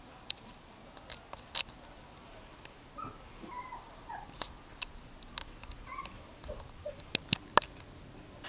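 Three-week-old border collie puppies making brief, faint squeaks and whimpers. Several sharp clicks are heard, the loudest a quick cluster a little before the end.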